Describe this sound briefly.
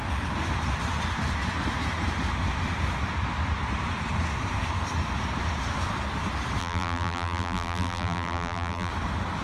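Railroad tank cars of a freight train rolling past: a steady, unbroken rumble of steel wheels on rail.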